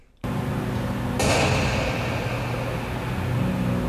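Steady low drone of a car being driven, heard from inside the cabin, starting suddenly after a brief silence, with a short rush of noise about one and a half seconds in.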